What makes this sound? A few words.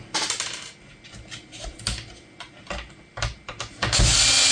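electric screwdriver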